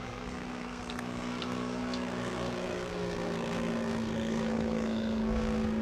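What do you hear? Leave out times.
Engine of a radio-controlled model de Havilland Gipsy Moth biplane running steadily in flight.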